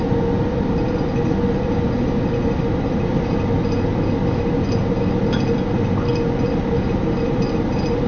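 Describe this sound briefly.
Steady mechanical hum of a running motor or fan, with a few faint glass clinks as a small glass beaker of ammonia solution is tipped into a beaker of copper sulfate solution.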